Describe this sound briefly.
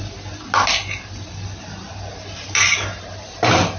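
Steel spoon knocking and scraping against a stainless-steel bowl while chutney is served out. There are a few separate clinks.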